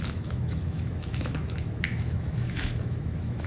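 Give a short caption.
Scattered light clicks and taps of cats playing with their toys, over a steady low hum.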